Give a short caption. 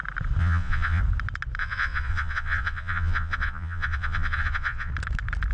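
Rush of wind over a waterproof action camera on a tube towed fast behind a motorboat, with a deep rumble. Spray and the wake's chop slap against the tube and the camera housing in rapid, irregular knocks and clicks.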